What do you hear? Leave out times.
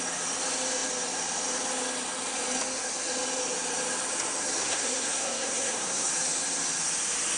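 Homemade bandsaw mill's electric motor and belt drive running steadily with the band blade sawing through a very wide cut in elm, a constant machine hum and whine over a steady hiss of cutting. The motor holds its speed under load without straining.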